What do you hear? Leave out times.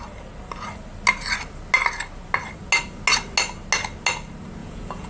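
Spoons clinking against bowls as measured spices are tipped into a bowl of yogurt: a string of about twenty short, sharp clinks at irregular spacing.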